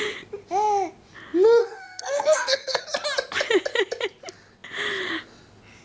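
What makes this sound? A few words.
baby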